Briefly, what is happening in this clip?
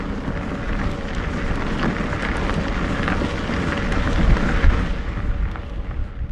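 Bicycle tyres rolling over a gravel road.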